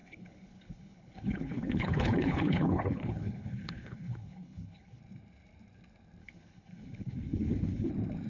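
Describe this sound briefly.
Scuba regulator exhaust.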